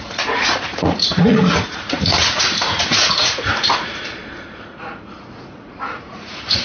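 Two yellow Labrador retrievers play-fighting: a short growl about a second in among quick scuffling and clicking sounds, which thin out and get quieter over the last few seconds.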